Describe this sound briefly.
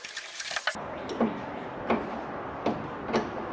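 Flathead screwdriver working the small screws out of a door-handle trim piece on a VW Beetle door panel.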